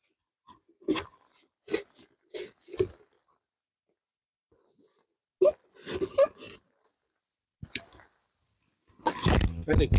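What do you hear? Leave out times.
Knife blade cutting through a cardboard Pringles tube: a long irregular series of short scraping and crunching strokes with brief pauses between them.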